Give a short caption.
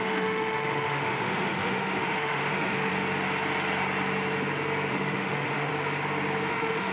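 Small engine of a 7¼ inch gauge miniature GP40 locomotive running steadily as the train travels along, with a steady hum.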